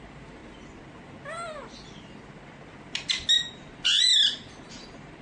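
Pet parakeet calling: a short rise-and-fall call about a second in, a few sharp high clicks near the middle, then a louder rise-and-fall screech about three and a half seconds in.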